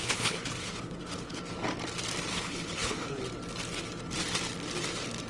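Thin plastic bag rustling and crinkling in short repeated bursts as takeaway drink cups are packed into it.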